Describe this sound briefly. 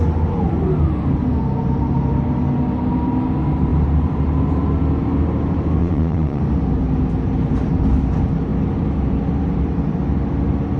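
City transit bus heard from inside.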